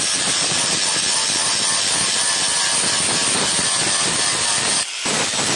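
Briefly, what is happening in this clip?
Electric angle grinder grinding the edge of a hand-forged curved steel wood-cutter blade: a steady, loud grinding hiss over the high whine of the motor.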